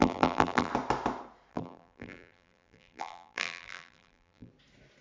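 Hard plastic kitchenware knocking: a quick run of about seven sharp taps in the first second and a half, then a handful of single knocks.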